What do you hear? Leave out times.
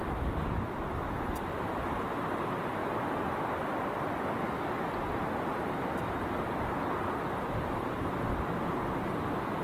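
Twin-engine jet airliner's turbofan engines at takeoff power through its takeoff roll and lift-off, a loud, steady rumble.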